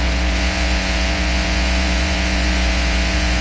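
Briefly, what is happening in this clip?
Steady electrical mains hum with a low buzz and light hiss from the audio feed, unchanging throughout, with no other sound.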